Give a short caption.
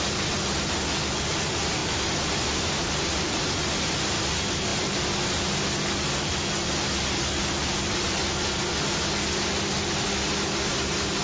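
CNC router with a side-drilling unit running.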